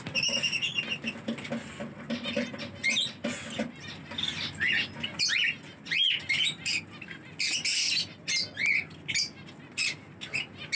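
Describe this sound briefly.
Caged parrots chirping and squawking: many short, sharp calls in quick runs with brief pauses between them.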